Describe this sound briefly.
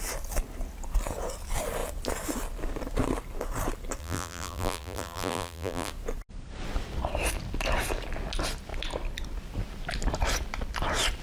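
Close-miked eating: crisp crunching bites and chewing of a frozen treat, many sharp crunches in quick succession.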